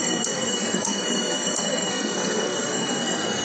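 Three light clicks about two-thirds of a second apart: keys being pressed on the front panel of a vibratory stress relief controller while its speed is set. Under them runs a steady hiss with faint high steady tones.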